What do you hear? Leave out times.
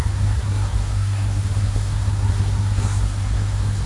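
Steady low hum with no other sound, deep and unchanging throughout.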